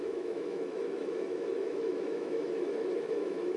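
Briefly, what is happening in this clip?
A five-segment solid rocket booster firing on a horizontal static test stand: a steady, unbroken noise heard through a TV's speakers, so its sound sits mostly in a narrow mid-low band.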